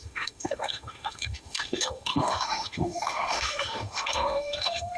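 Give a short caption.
Close-miked chewing of paratha and chicken curry: irregular wet mouth sounds with many short clicks.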